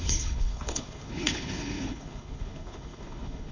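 A few small clicks and taps of metal tweezers on a circuit board, about half a second, one second and a second in, over a faint steady background, while a capacitor is lifted off with hot air.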